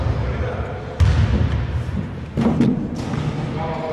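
A basketball bouncing on an indoor court floor, three heavy bounces about a second and a quarter apart, echoing in a large hall as the free throw is about to be taken.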